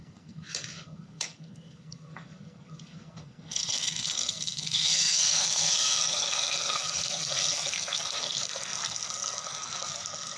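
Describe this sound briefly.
A few sharp taps.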